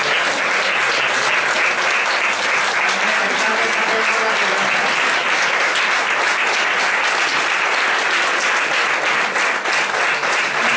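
Small audience applauding steadily, many hands clapping at once.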